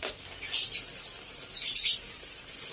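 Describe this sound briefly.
A thin clear plastic bag crinkling in the hands in irregular bursts as seed is shaken out of it into a plastic tub of mixed bird seed.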